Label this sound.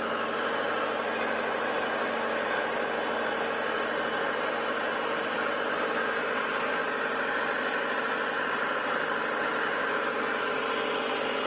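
vehicle engine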